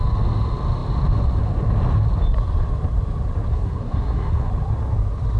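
Honda motorcycle running steadily while being ridden over a sandy dirt track, heard as a continuous low rumble.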